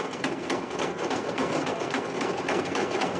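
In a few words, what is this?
knocking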